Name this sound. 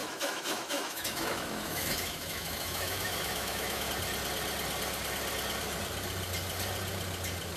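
car engine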